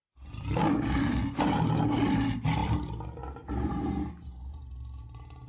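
A lion roaring: several loud, rough roars in a row starting about half a second in, then dying away.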